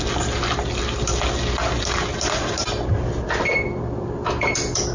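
A metal fork stirring a thick potato filling in a stainless steel mixing bowl: soft scraping with light metal-on-metal clicks. A few louder clinks come near the end.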